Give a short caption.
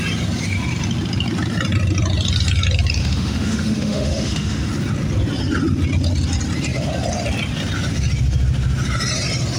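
A procession of motorcycles, including a three-wheeled trike, riding past one after another. Their engines make a low rumble that swells each time another bike goes by.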